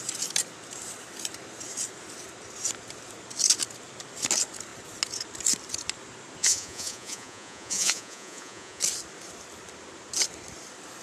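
A hand-held stone being scraped and tapped against another stone or tool: a string of short, sharp, irregularly spaced clicks and scrapes.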